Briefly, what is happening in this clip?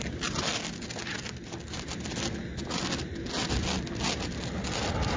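Colour koti cone fountain fireworks burning: sputtering and crackling as one catches.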